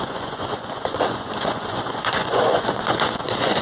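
Pen writing on paper: faint scratching strokes and small ticks, starting about a second in.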